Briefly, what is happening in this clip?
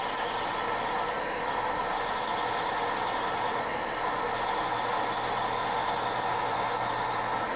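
Milling machine running a hollow mill down over a brass pin, turning it to size: a steady machining drone with a high cutting noise from the brass.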